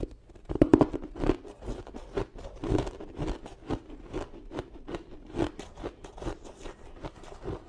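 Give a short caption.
Close-miked mouthfuls of crushed ice being bitten and chewed: a dense, continuous run of sharp crunches.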